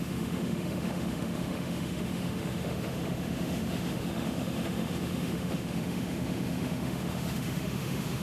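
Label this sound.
aircraft engine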